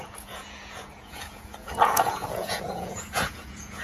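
Two dogs growling as they tug-of-war over a pine branch, with the needles and twigs rustling and crackling. The growling gets louder about halfway through, and a sharp crack follows a little later.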